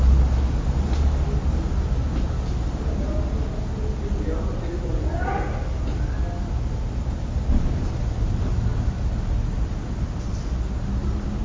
Aškerčeva ulica, Cankarjeva ulica, Maribor, Slovenia - corners for one minute
one minute for this corner: Aškerčeva ulica and Cankarjeva ulica